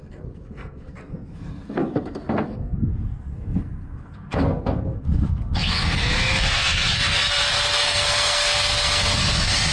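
A few loud knocks and clanks. About five and a half seconds in, an angle grinder spins up with a sudden start and runs steadily with a high whine as its cut-off disc cuts into metal.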